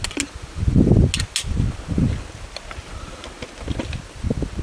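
Scattered sharp clicks and knocks of a climber's gear and boots against rock, the loudest about one and a half seconds in, over low rubbing and shuffling of clothing and harness close to a body-worn microphone.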